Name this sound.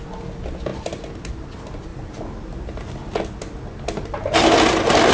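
sewing machine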